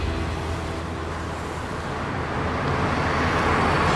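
A taxi driving up and passing close on a street, its engine and tyre noise growing louder through the last couple of seconds.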